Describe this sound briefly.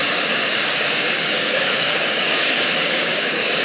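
Steady rush of churning water in an indoor spa pool area, with a whirlpool tub bubbling.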